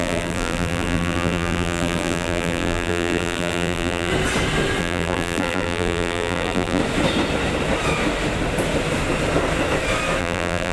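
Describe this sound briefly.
Keikyu 800 series electric train running, heard from inside motor car DeHa 812-2. The field-chopper-controlled traction motors and gears whine, with several tones slowly rising in pitch as the train gathers speed. Under the whine are a steady rumble and the clack of the wheels over rail joints.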